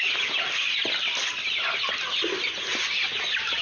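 A large flock of young naked-neck chickens, about six weeks old, cheeping and clucking all together in a dense, continuous chorus of short high calls.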